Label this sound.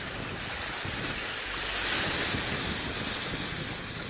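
ocean waves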